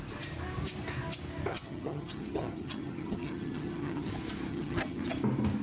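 A knife scraping and cutting at a large barracuda on a wooden chopping block: a run of irregular sharp scrapes and clicks. A steady engine hum runs underneath and grows stronger partway through.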